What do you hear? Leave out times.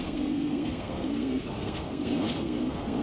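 Beta enduro motorcycle engine revving up and down over and over as the bike is ridden on a rough dirt trail, the throttle opened and shut in short bursts. Occasional sharp knocks from the bike over rocks.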